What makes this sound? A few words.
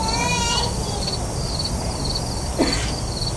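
cricket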